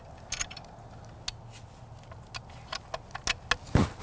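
Scattered clicks and light knocks of a scoped rifle being handled and settled on its shooting tripod, with one louder thump about four seconds in.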